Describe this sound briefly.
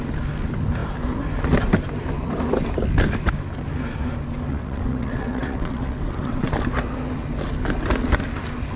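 Mountain bike rolling along dirt singletrack: steady tyre noise on the dirt, with frequent sharp clicks and rattles from the bike over bumps and roots.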